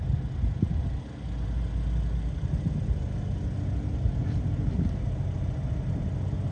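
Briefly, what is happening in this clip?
Mercedes SL400's turbocharged V6 idling steadily, a low rumble.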